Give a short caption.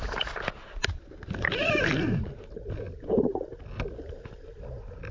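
Underwater sound through a submerged camera: muffled water noise with irregular gurgling of air bubbles rising from a diver.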